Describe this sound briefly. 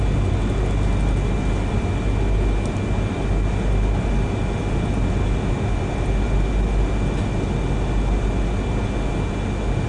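Cabin running noise of a Yamagata Shinkansen Tsubasa train at speed: a steady low rumble.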